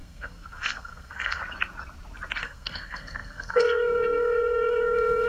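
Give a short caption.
Telephone ringback tone of an outgoing call ringing out, picked up from a device's speaker.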